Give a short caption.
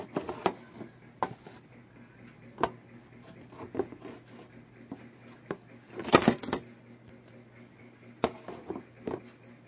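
Scattered light clicks and knocks.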